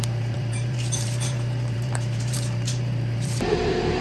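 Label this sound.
oven fan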